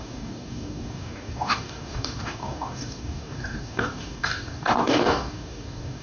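Hands squeezing and pulling thick slime out of a plastic tub: faint sticky squelches and crackles, with a louder squelch about five seconds in.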